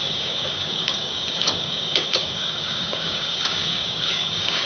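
Steady high trilling of crickets and other night insects, with a few sharp pops from the crackling campfire, two of them close together about two seconds in.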